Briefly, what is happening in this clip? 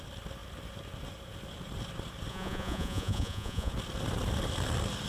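Motorstar Easyride 150N motorcycle running at a steady cruising speed, with wind buffeting the camera microphone in uneven gusts of low rumble.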